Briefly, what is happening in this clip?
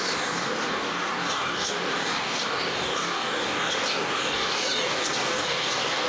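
A flock of chestnut-capped blackbirds (chapéu-de-couro) chattering, with many short high chirps overlapping.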